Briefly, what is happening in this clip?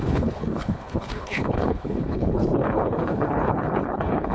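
Wind buffeting the microphone over the rush of small river rapids.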